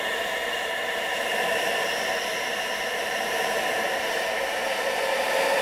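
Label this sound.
wind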